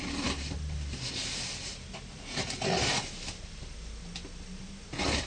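Cardboard parcel being handled and opened: cardboard and packing tape scraping and rustling, with a sharp knock about three seconds in and another near the end.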